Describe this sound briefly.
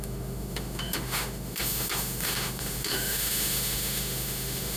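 Hamburger patties sizzling on a small charcoal grill, over a steady low hum.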